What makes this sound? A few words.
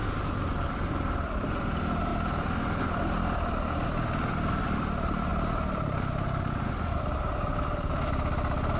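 motorcycle engine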